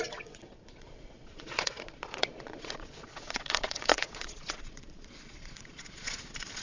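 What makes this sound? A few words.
pouring water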